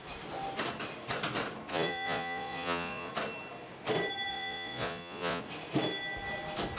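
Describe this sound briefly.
Electromechanical pinball and bingo machines running.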